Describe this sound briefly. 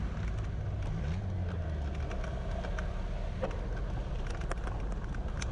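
Steady low rumble of road traffic and car engines close by, mixed with wind on the action camera's microphone.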